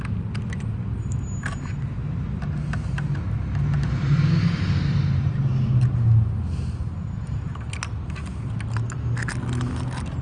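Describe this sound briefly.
Garbage truck engine running steadily at a low rumble, with scattered metallic clatter and scraping throughout.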